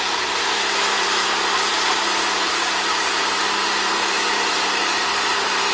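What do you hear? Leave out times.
Small electric pressure washer running steadily, its motor and pump humming while the lance jets water onto brick paving.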